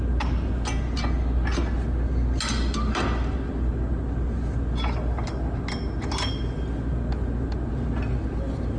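Metal clinks and knocks from a weight-stack leg machine being worked through reps, irregular and several a second at times, the loudest a pair about two and three seconds in. A steady low hum runs under them.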